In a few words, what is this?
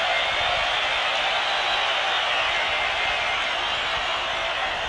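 crowd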